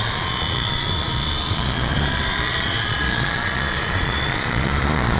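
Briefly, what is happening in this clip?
Several 50cc two-stroke scooter engines buzzing steadily at speed, their high pitches wavering slightly against each other.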